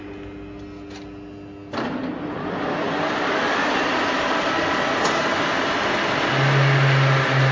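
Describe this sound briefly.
Collet BFf100 horizontal boring machine's drive running: a steady machine sound slowly dies away.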